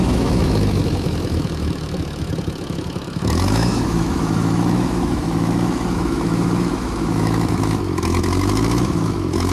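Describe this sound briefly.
Ford half-track tractor's engine running under load in deep snow, its speed rising and falling again and again.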